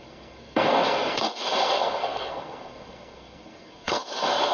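Pistol shots from a Polish P-83 firing Wolf steel-case rounds: a lighter crack about three quarters of a second in, a loud shot just after it, and another loud shot about four seconds in, each trailing off in reverberation.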